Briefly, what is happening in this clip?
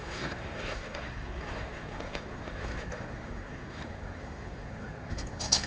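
Hands pinning lining fabric: faint rustle of cloth being smoothed.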